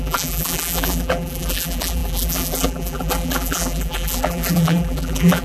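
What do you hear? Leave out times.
Plastic shrink-wrap crinkling and tearing as a sealed trading-card mini box is unwrapped by hand, in scattered irregular crackles and rustles.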